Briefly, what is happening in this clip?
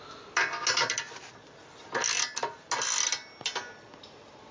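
About half a dozen short bursts of metal-on-metal rasping and ratchet-like clicking from a homemade steel sheet metal bender's spring-loaded clamp bolt as it is worked.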